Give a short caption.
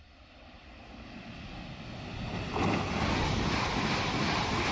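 Alstom ETR 425 'Jazz' electric multiple unit running through the station at speed.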